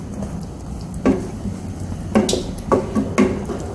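Wooden spatula stirring a thick soya chunk gravy in a cooking pan, with several short knocks of the spatula against the pan in the second half.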